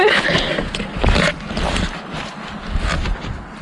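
Footsteps and rustling through grass and garden plants, with a short snatch of a voice at the start and a single louder thump a little over a second in.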